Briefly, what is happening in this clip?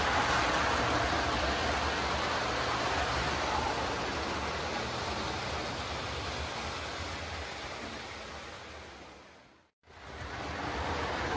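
Lionel Santa Fe ALCO FA model diesel locomotives and their cars running on a model railway layout: a steady rolling rumble of wheels and motors on the track.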